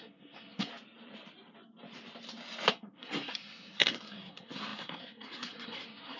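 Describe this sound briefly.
Hands working at a mailed package to get it open: irregular rustling, scraping and crackling of the packaging, broken by sharp clicks and knocks.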